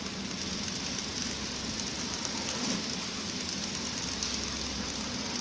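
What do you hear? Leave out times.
Horizontal flow-wrap packing machine running: a steady, even mechanical noise from its conveyor and wrapping section.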